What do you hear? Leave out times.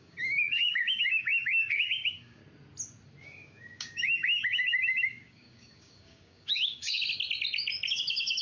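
White-rumped shama (murai batu) singing.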